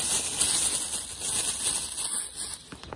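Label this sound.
plastic bag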